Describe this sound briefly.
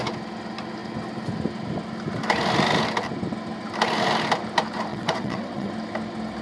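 Electric domestic sewing machine running steadily as it stitches through fabric, with a few short, louder bursts of noise along the way.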